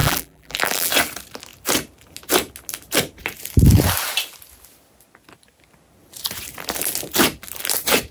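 Glossy pink slime with small beads squeezed, folded and pressed by hand: wet squelches and quick crackling clicks of air pockets popping, with one heavier squelch about three and a half seconds in and a pause of a second or two shortly after.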